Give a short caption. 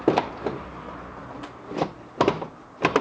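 Steel floor jack being shifted and reset under the front of the car: a run of about ten sharp knocks and clunks at irregular intervals.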